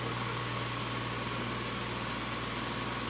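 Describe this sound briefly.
Steady engine hum from the vehicles of a Patriot air-defence battery.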